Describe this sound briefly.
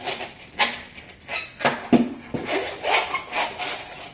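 Long latex twisting balloon being twisted and squeezed by hand into a balloon giraffe, giving irregular rubbery squeaks and rubbing noises.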